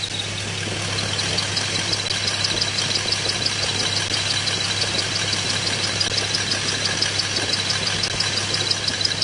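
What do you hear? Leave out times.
A long-tail boat's big exposed stock bus engine running steadily under way, a constant low engine drone with no change in speed.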